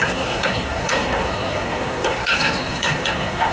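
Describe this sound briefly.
Irregular sharp metal clicks and clinks of a wrench working the bolts at a motorbike's rear wheel and exhaust, with chickens clucking in the background.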